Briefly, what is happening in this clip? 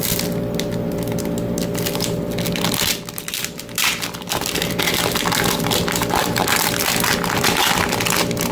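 A trading-card pack wrapper handled, peeled and torn open by hand.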